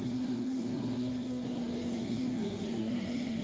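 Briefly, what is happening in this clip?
Diesel engine of a John Deere super stock pulling tractor running flat out under load as it drags the sled, holding a steady high note.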